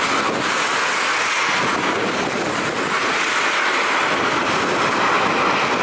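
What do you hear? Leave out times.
Airbus A350-900 airliner with Rolls-Royce Trent XWB engines landing on a wet runway in heavy rain: a steady, loud rushing of jet engine noise and rain, holding level throughout.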